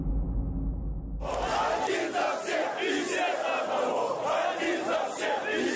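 A large street crowd shouting together, starting abruptly about one and a half seconds in after a low rumble.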